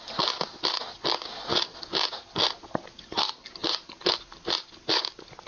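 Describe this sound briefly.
Close-miked crunching and crackling of dry seeds as fingers rummage through them in a glass bowl, mixed with crunchy chewing. It is a dense, rapid run of sharp crackles.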